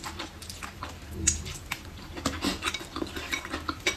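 Wooden chopsticks tapping and scraping against a ceramic bowl while picking up rice and braised pork, heard as a run of small, irregular clicks.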